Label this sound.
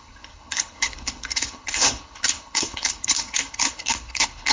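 fish scaling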